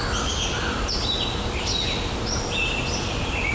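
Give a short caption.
Many songbirds chirping and trilling in quick, overlapping short calls, over a steady low background rumble.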